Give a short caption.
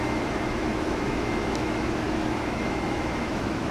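Inside the cabin of a 2011 New Flyer DE60LFR articulated hybrid bus under way: the Cummins ISL9 diesel and Allison EP50 hybrid drive make a steady drone, with a faint high steady tone over it.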